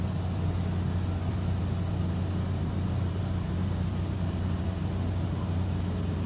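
A steady, unchanging low machine hum.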